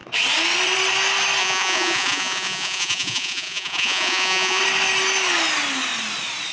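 Corded electric drill boring holes in a wooden spoon handle, run twice: each time the motor comes up to speed at once, holds a steady whine, then slows with a falling pitch as the trigger is let go.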